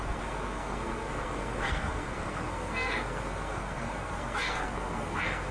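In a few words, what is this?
parrot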